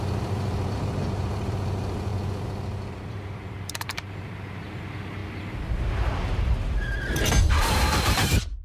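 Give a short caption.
Semi-truck running at highway speed, a steady engine drone with tyre and road noise, marked by two short sharp clicks.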